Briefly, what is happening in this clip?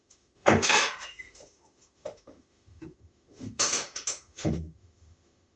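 Flexible metal-armored MC cable rattling and knocking against a metal ceiling junction box as it is handled and fed in: several short clattering knocks, with faint ticks between.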